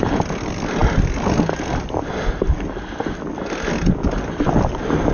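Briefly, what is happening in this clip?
Mountain bike riding over a leaf-covered dirt trail: the tyres rolling over leaves, roots and rocks, with the bike rattling and knocking irregularly over bumps, and wind noise on the microphone.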